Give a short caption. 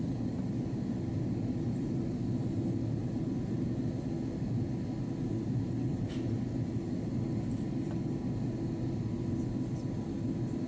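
Steady cabin noise of an Airbus A330-200 airliner in descent for landing: an even low rumble of jet engines and rushing airflow, heard from inside the cabin.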